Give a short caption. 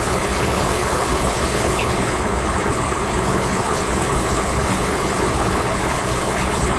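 Beef sizzling steadily in a covered pan: a constant frying hiss with the odd faint pop.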